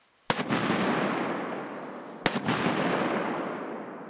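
Two Funke Trueno Nr4 firecrackers exploding, two loud bangs about two seconds apart, each followed by a long rumble that fades away.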